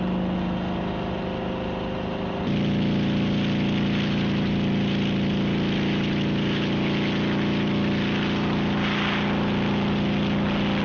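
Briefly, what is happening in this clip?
Helicopter engine and rotor running, a steady droning hum.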